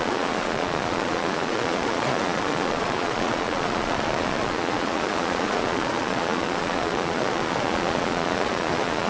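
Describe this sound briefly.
Mountain river rushing through a narrow rock gorge: a steady, even wash of water noise with no breaks.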